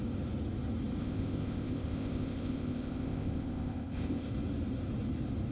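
Hot air balloon's propane burner firing, a loud steady rush of flame heard from inside the basket; it dips briefly about four seconds in.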